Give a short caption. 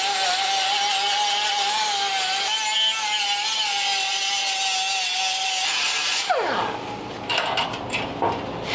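A 2-inch air-powered mini sander running steadily on steel weld seams with a wavering whine.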